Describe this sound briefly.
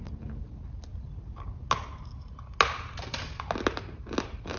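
A stick of chalk being bitten and chewed close to the mouth.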